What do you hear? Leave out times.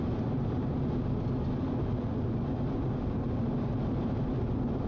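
Steady, loud noise of a vehicle on the move: engine and road noise with a steady low hum.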